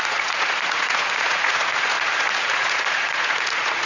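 Large audience applauding and cheering, a dense, steady patter of many hands clapping.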